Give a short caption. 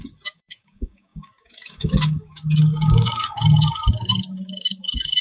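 Scattered light clicks and ticks.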